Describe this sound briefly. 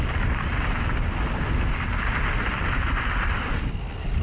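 Canyon Strive mountain bike running fast down a dirt trail: steady wind rush on the microphone mixed with the rolling noise of knobby tyres and the rattle of the bike, dipping briefly now and then.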